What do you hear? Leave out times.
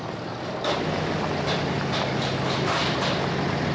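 Red Ram 2500 pickup truck pulling a loaded flatbed trailer, driving slowly up a gravel drive and past. Its engine hum grows louder as it approaches.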